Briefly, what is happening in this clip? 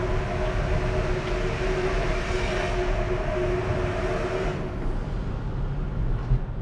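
City street traffic heard from a moving bicycle.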